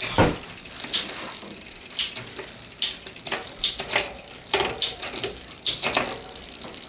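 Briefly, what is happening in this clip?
Bicycle chain running over spinning rear sprockets while the Shimano SIS rear derailleur is shifted, with irregular clicks and clatter as the chain jumps from cog to cog. This is a test of the gear indexing after a small cable-tension adjustment.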